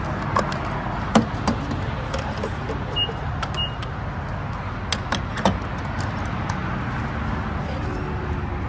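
Steady low vehicle rumble with scattered clicks and knocks, and two short high beeps about half a second apart, about three seconds in.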